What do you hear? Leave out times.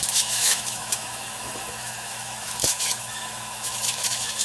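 Kitchen handling noises: scattered rustles and crinkles.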